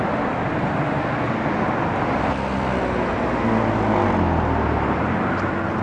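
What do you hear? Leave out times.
Road traffic on a city street.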